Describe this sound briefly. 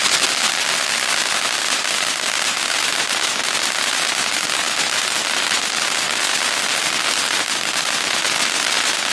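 Firework fountain spraying sparks with a dense, continuous crackle of many small pops.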